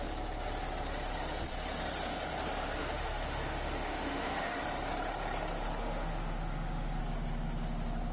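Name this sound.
truck engine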